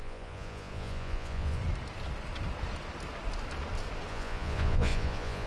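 Street traffic noise: a steady low rumble and hiss of vehicles, with a brief voice-like sound about four and a half seconds in.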